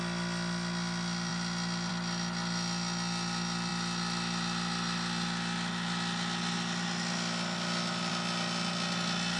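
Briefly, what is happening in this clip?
Electric motor of a homemade vibrating concentrator and screener running with a steady hum. A garden-hose spray nozzle hisses as water flushes ore slurry through the bucket screen.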